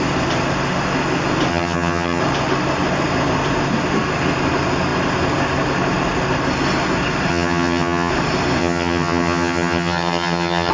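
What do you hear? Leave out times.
Horizontal metal-cutting band saw starting up and cutting through a steel tube: a steady motor hum with blade noise.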